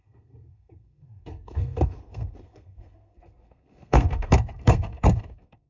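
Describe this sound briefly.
Dull thumps and knocks.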